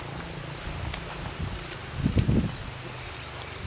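Insects chirping in a steady repeating pattern, short high-pitched pulses about twice a second. A low muffled rumble comes a little past halfway.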